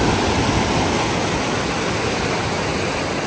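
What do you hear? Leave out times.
Steady rush of flowing floodwater, a continuous even roar of moving water.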